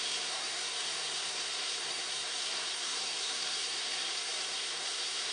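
Bosch GET65-5N random-orbit (DA) sander, clamped upside down and hooked to a shop vac for dust extraction, running steadily while a small wooden block is held to its pad to round over the edges. It makes a steady rushing noise with a whine in it.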